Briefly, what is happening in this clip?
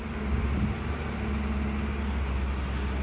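Crawler excavators' diesel engines running as they dig and move dirt, with a steady higher whine over the engine hum and several sharp knocks. Several clips are cut together, so the engine sound changes abruptly a few times.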